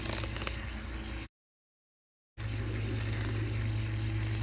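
Handheld fidget spinner whirring steadily on its bearing at speed, over a constant low hum. The sound cuts out completely for about a second midway, then resumes.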